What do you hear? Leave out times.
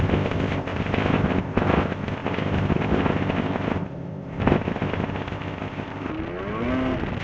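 Snowmobile engine at speed under a heavy rush of wind on the microphone.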